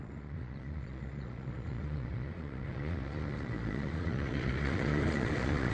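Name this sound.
traffic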